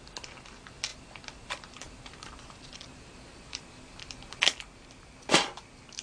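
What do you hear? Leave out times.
Small plastic sauce sachet crinkling and crackling as it is bitten and torn open by hand.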